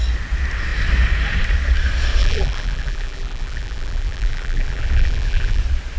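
Skis hissing steadily as they slide over snow, under a low wind rumble on the microphone.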